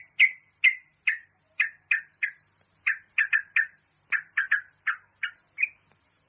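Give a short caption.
Yellow-vented bulbul calling.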